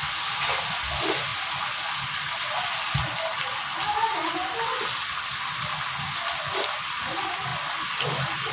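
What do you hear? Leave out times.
Spiced fish gravy simmering in a metal pan with a steady sizzling hiss and bubbling, broken by a few brief clicks and soft plops as pieces of lote (Bombay duck) fish are laid into it.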